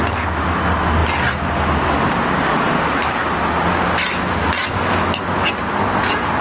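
A steady low hum and background noise, with several sharp knocks and clinks in the second half.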